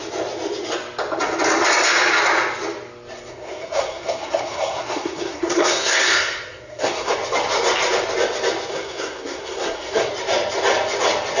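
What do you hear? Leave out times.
A scraper scraping packed grass clippings off the underside of a Snapper walk-behind lawn mower deck, in uneven strokes with a few louder ones.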